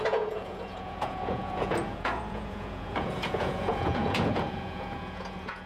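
Refuse truck's rear bin lift emptying a four-compartment wheelie bin: faint, scattered knocks and clatter from the bin and lifter, about one every second, over a faint steady machine hum.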